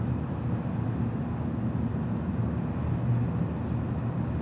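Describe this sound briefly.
A steady low engine rumble with a constant hum, slowly growing louder.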